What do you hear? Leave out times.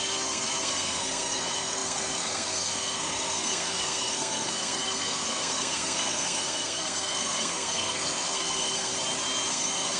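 Power sander running steadily with its dust-extraction vacuum, sanding down plaster patches; a continuous motor noise with a faint steady whine, scraping against the plaster throughout.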